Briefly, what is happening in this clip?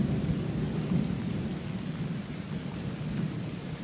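Heavy rain falling steadily, with thunder.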